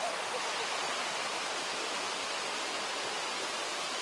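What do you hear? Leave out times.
Steady rush of water from a small waterfall and a shallow rocky stream, an even hiss.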